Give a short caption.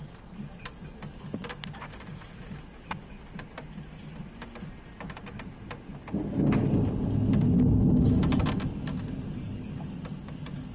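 Thunderstorm.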